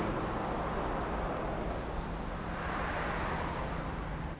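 City road traffic: cars driving past, with an even rush of tyre and engine noise that swells and eases. It cuts off abruptly near the end.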